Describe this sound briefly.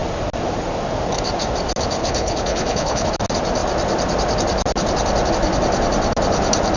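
Rasping scrape of a hand tool worked back and forth on metal, close and evenly ticking.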